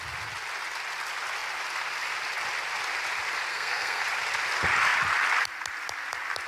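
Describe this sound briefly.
Congregation applauding.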